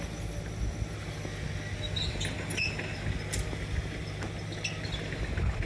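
Hitachi excavator's diesel engine running at a steady pitch, with a few short high chirps over it and some low knocks near the end.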